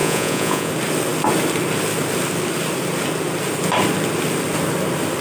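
Wooden spatula stirring grated boiled raw banana and onion frying in oil in a non-stick pan, over a steady low sizzle. A few sharp knocks of the spatula against the pan stand out, the loudest about one and a half seconds in and about four seconds in.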